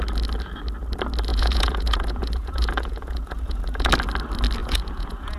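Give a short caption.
Mountain bike ridden over a rough grassy track and gravel road, heard through a camera mounted on the handlebar: a constant low rumble with frequent rattling knocks as the bike jolts over bumps.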